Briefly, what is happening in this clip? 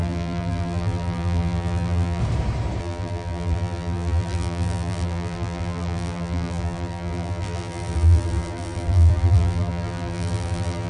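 Scania K360 coach's nine-litre five-cylinder diesel running, heard from inside the passenger cabin as a steady low drone.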